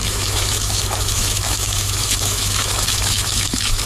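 Water from a garden hose spraying onto plants: a steady rushing hiss.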